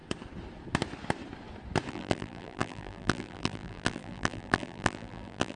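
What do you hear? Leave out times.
Aerial fireworks display.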